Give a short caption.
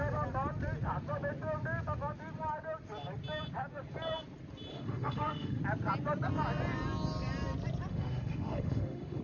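Voices of people talking in a walking crowd, over a steady low rumble.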